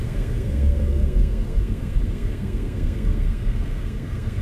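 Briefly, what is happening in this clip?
A car driving on a snow-covered road: a steady low rumble of engine and tyres, with a faint knock or two along the way.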